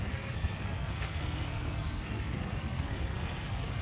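Steady outdoor city ambience: a low rumble of traffic under a constant high-pitched insect drone.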